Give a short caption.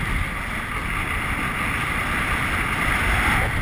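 Steady rush of water along the hull of a Melges 17 sailing dinghy moving at speed, mixed with wind.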